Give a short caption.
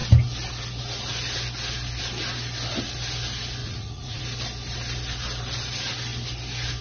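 Hands in disposable plastic gloves rubbing and kneading oiled, seasoned ribeye steaks, a steady rubbing sound over a low hum.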